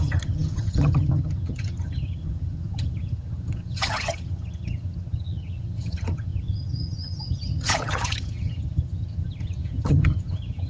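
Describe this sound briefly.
Scattered knocks and handling clatter, as in a small boat, with water sloshing over a steady low rumble.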